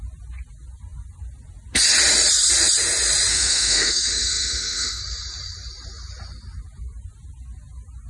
Sound effects > Other mechanisms, engines, machines
Pressure leak I made with my mouth. Made it for a college project.
boiling-water, steam, whistle